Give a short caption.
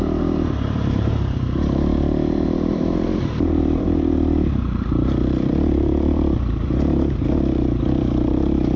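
Dirt bike engine running hard on a trail ride, its revs climbing and dropping again and again as the rider works the throttle and gears, with rattling from the rough trail.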